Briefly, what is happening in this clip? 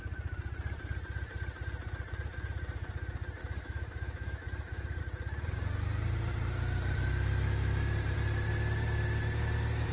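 2013 Triumph Thruxton 900's air-cooled parallel-twin engine idling steadily while it warms up from a cold start.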